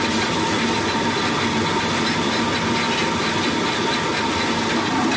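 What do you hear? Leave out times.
Motor-driven pillar machine for forming steel rings running steadily: a dense mechanical rattle with a steady high tone over it, starting suddenly.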